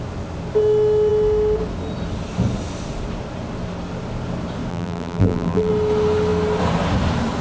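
Mobile phone ringback tone: two one-second beeps on a single steady pitch about five seconds apart, the line ringing while the call waits to be answered.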